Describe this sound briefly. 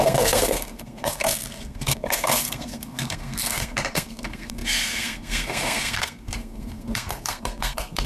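Plastic LEGO pieces clattering and being clicked onto a studded baseplate. Irregular rattling comes first.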